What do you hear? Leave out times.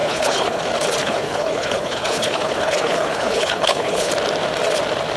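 Bicycle rolling along a road with wind buffeting the microphone.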